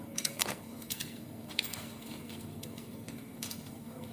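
A handful of faint, sharp metallic clicks as the flywheel bolts are fitted and threaded in by hand on the crankshaft, the clearest in the first two seconds, over a steady low hum.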